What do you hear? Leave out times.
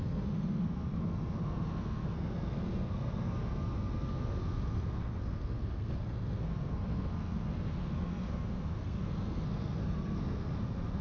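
Yamaha Tracer motorcycle engine running under way, its note rising and falling with the throttle, under a heavy rush of riding wind on the microphone.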